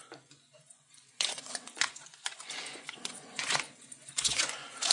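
Plastic MRE ration packets being handled, crinkling and rustling in irregular bursts with small clicks, starting about one and a half seconds in.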